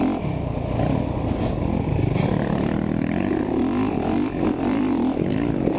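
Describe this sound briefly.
Dirt bike engine under hard riding on a motocross track, the revs rising and falling again and again as the rider works the throttle and gears.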